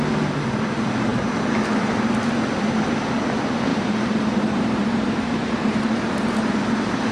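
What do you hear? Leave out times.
A steady, fairly loud engine-like drone with rumbling noise throughout.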